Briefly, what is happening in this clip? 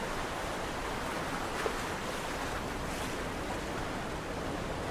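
Steady rushing noise like surf washing in, swelling louder now and then.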